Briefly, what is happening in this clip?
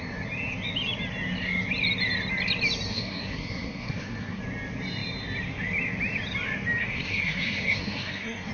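Dawn chorus.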